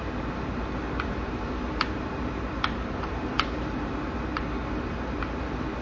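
Xbox controller buttons clicking as they are pressed: about eight short, faint clicks at irregular intervals, over a near-silent room with a low steady hum.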